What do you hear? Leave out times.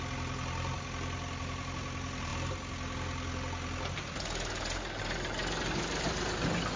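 Diesel engine idling steadily, a low even hum.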